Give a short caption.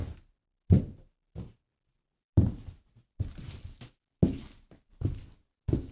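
High-heeled shoes stepping on and crushing hamburgers and fries on a steel diamond-plate floor: a run of irregular thuds and heel knocks.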